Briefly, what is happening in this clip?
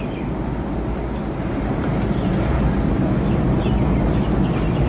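Birds chirping in scattered short calls over a steady low outdoor rumble.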